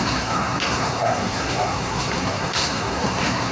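Playground ambience: distant voices calling, over a steady background hiss, with a few sharp clicks, the loudest near the end.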